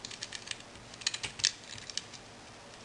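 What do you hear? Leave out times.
Scattered clicks, taps and light scrapes of a small screwdriver and metal parts being handled on a screwed aluminium jig.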